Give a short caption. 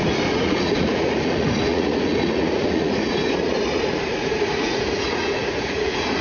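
Freight train cars (covered hoppers and boxcars) rolling past a grade crossing at close range: a loud, steady rumble and clatter of steel wheels over the rails.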